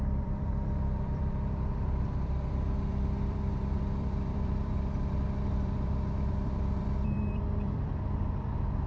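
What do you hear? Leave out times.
Liebherr LTM 1250-6.1 all-terrain crane's diesel engine and hydraulics running steadily with a low hum while the counterweight is jacked up.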